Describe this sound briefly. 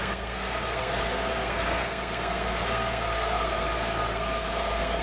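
Massey Ferguson tractor's diesel engine running steadily under load while pulling a reversible plough, with a steady high whine over the engine note.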